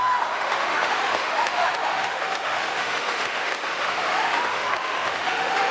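Hall audience clapping steadily throughout, with a few high voices calling out over the clapping.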